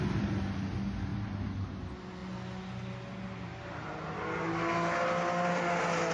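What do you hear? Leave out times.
Porsche Cayman race car engines accelerating past one after another, their pitch climbing and stepping down with gear changes.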